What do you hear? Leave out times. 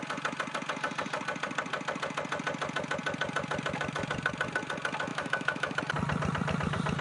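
Single-cylinder diesel engine of a two-wheel walking tractor running steadily under load as it pulls a plough through field soil, a rapid, even chugging.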